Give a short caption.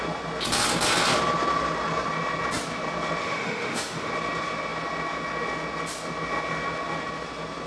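Wire-feed welder tack-welding a bolt onto a square-tube steel frame.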